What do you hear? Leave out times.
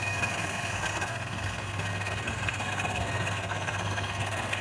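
Wood lathe running with a steady motor hum while a hand chisel cuts the spinning palm-wood blank, giving a hissing scrape in three spells, the last the longest.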